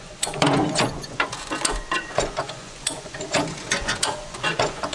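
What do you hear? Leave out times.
Forest Master FMFJ steel high-lift farm jack being pumped to raise a ride-on mower: its climbing mechanism ratchets up the perforated bar in a long run of sharp metallic clicks and clacks with each stroke of the handle.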